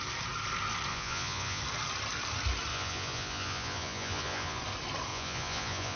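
Water gushing steadily from a tap into a bathtub and churning over its floor, rinsing suds and grime toward the drain.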